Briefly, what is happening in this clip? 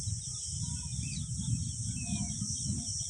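Small birds chirping busily with short calls and downward slurs over a steady high insect drone.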